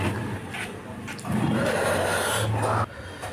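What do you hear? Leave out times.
Eating by hand from a metal tray: fingers scraping and tapping as they gather rice.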